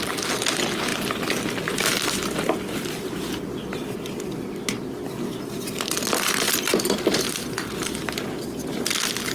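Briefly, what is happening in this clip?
Homemade chalk bombs (pressed blocks of powdered chalk) being crushed and crumbled by hand in a tray of loose chalk: irregular soft crunches and crumbling.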